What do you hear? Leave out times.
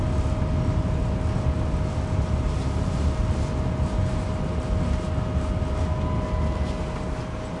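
Tram running along the rails, heard from on board.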